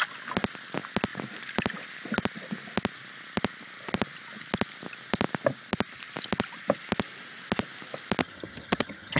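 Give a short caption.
Muffled underwater sound picked up by a submerged iPhone's microphone.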